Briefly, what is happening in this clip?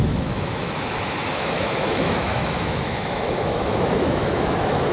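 Ocean surf breaking and washing up a sandy beach, a steady rush that swells and eases as the waves come in, with wind rumbling on the microphone.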